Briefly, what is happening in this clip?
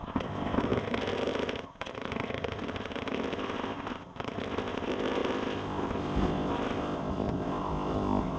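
Off-road motorbike engine running under way along a dirt track, heard from the bike itself.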